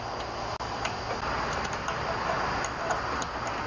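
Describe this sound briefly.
Light metallic clicks and rattles of a hand tool and small bolts as a fuel pump is fastened back onto its bracket on a lawn tractor engine. The clicks come irregularly.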